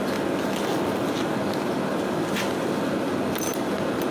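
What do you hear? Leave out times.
A Ragdoll kitten's paws scratching and tapping lightly at a fabric bag: a few faint, short scrapes over a steady room hiss.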